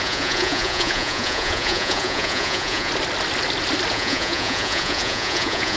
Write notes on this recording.
Binaural recording of one of the many irrigation canals you can find in the Andes valley of the river Aynín in Perú.